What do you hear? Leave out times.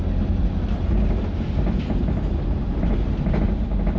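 Dennis Dart SLF single-deck bus heard from inside the saloon while under way: the diesel engine runs steadily.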